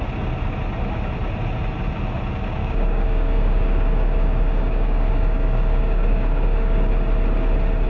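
Fuel truck's engine idling, running its refuelling pump, a steady engine sound. About a third of the way in it becomes louder and deeper with a steady tone over it, then drops back near the end.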